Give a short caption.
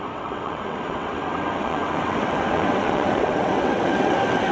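Freight train of tank wagons and container wagons approaching and running past close by on the station track.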